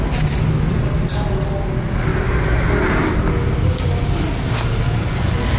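A few sharp metallic clicks from a car's front brake disc and hub being handled, over a steady low background rumble. The loudest click comes right at the start.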